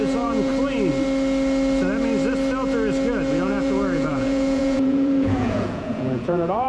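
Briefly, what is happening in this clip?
Electric motor of a printing press's hydraulic pump unit running with a steady, even hum.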